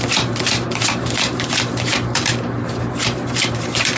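A deck of tarot cards shuffled by hand, the cards slapping softly about three times a second, with a short pause a little past halfway.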